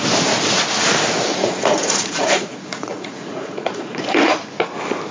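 Soft rustling of clothing and handling around a child's high chair, then one light knock about four seconds in.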